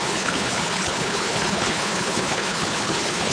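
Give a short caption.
Small rocky creek running over boulders into a swirling pool: a steady rush of flowing water, with a few brief plinks now and then.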